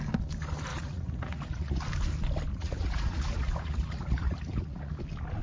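Bare feet squelching and splashing through wet mud and shallow water, irregular and uneven, over a steady low rumble.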